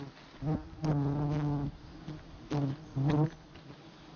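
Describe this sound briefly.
Giant honeybees (Apis dorsata) buzzing around the colony in a low steady hum.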